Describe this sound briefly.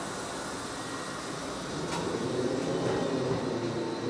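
An R62 New York City subway train of the 3 line pulling out of the station, its steel wheels running on the rails.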